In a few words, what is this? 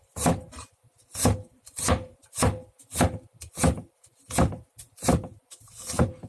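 knife chopping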